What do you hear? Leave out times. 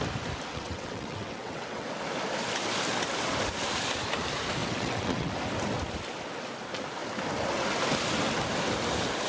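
Sailing yacht rushing through a lumpy, swelly sea, water sluicing and splashing along the hull, with wind buffeting the microphone.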